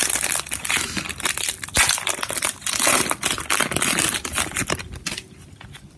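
Foil wrapper of a 2018-19 NBA Hoops Winter trading-card pack being torn open and crinkled by hand, a dense crackling with one sharp crack about two seconds in. The crinkling stops about five seconds in.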